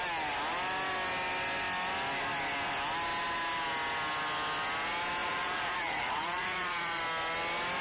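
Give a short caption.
Two-stroke chainsaw running at full throttle while ripping lengthwise through a log.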